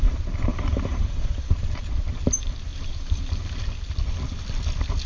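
Mountain bike riding over a wet, rutted dirt trail: a steady low rumble with frequent small clicks and rattles from the bike jolting over the rough ground.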